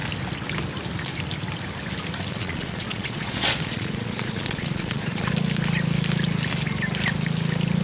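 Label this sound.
bamboo sticks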